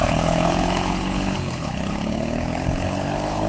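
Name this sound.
pocket bike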